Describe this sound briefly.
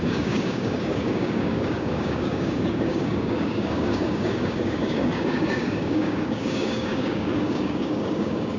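Intermodal freight train passing close by: double-stack container cars and trailer cars rumble and clatter over the rails.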